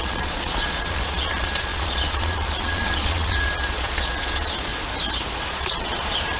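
Outdoor garden ambience: small birds chirping now and then over a low wind rumble, with one brief click about five and a half seconds in.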